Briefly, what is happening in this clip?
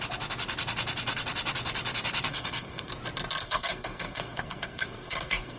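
600-grit sandpaper rubbing on the plastic body shell of a 1/24 scale model car in quick, even back-and-forth strokes, faint.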